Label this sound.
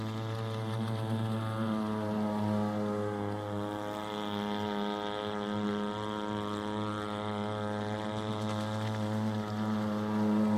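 RC boat engine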